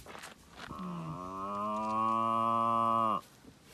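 A calf mooing: one long call of about two and a half seconds starting about a second in, dipping in pitch at first, then held level, and cutting off sharply.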